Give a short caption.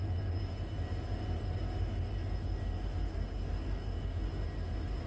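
Indian Railways freight train of tarpaulin-covered BOXN open wagons rolling past at close range: a steady rumble and clatter of wagon wheels on the rails.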